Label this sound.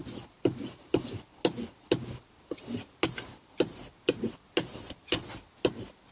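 knife stropping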